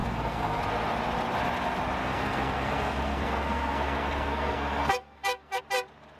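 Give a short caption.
Bus engine running steadily, heard from inside the cabin.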